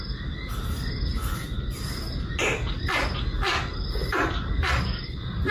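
A young African elephant calf suckling formula from a milk bottle's teat: a run of sharp, short sucking sounds about two a second, starting about two and a half seconds in.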